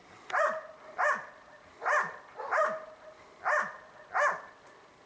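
East Siberian Laika barking six times in three quick pairs, baying at a lynx treed in a snowy spruce.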